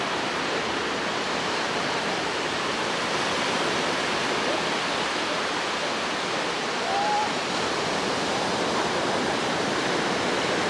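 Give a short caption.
Steady wash of sea surf on a sandy beach, a constant even rush of breaking water.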